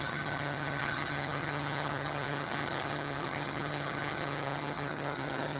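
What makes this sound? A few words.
airplane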